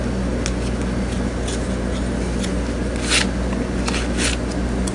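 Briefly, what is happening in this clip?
Baseball trading cards sliding against one another as a stack is thumbed through card by card: a handful of soft, brief scrapes.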